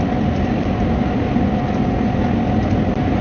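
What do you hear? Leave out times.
Steady drone of running refrigeration fans and machinery with a constant hum. A few faint clicks of metal parts being handled.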